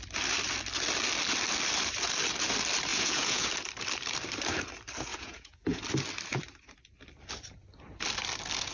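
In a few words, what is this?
wrapping paper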